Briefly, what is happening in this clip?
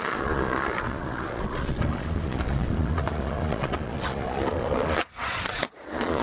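Skateboard wheels rolling over rough asphalt: a continuous grinding rumble with scattered clicks and knocks, broken by a few brief gaps.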